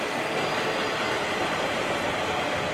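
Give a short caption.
Steel wheels of loaded double-stack container well cars rolling steadily past on the rails, a continuous dense rail noise, with faint high wheel squeals coming and going.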